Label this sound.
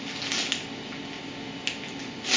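plastic bag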